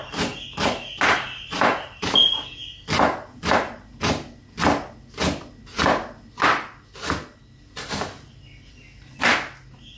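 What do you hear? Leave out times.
Kitchen knife chopping a red onion on a plastic cutting board.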